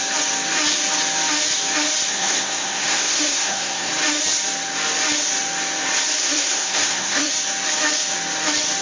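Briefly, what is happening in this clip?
Metal-cutting band saw running steadily with its blade sawing through a solid metal bar, a steady whine over the hiss of the cut.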